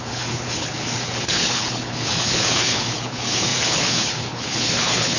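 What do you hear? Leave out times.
Paint roller rolling wet paint over a wallboard, a series of hissing strokes.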